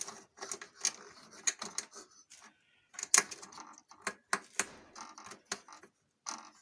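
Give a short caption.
Irregular clicks, taps and rustling from hands handling the cable harnesses and plastic connectors inside an opened Xerox WorkCentre 5855 copier.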